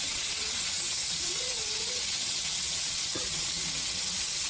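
Masala-marinated prawns shallow-frying in hot oil in a flat black pan: a steady sizzle. A single light click about three and a half seconds in.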